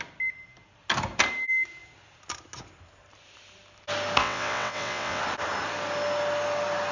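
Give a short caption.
Microwave oven keypad beeping several times as its buttons are pressed, with short spells of the oven's low hum and a few knocks.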